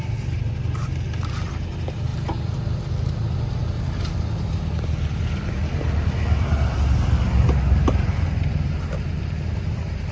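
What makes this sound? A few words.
vehicle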